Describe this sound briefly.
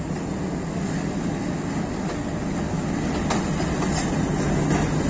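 GE diesel-electric locomotive's engine running with a steady low drone as the locomotive rolls slowly past, growing gradually louder as it nears.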